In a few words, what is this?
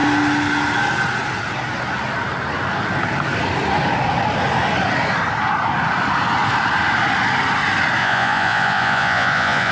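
steam whistle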